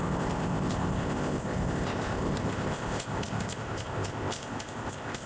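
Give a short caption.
Packaging wrap being handled, peeled and torn off long router-table stand legs.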